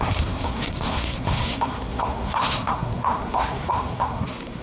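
Horse hooves clip-clopping at a walk: about a dozen short, sharp, ringing clops that stop about three and a half seconds in.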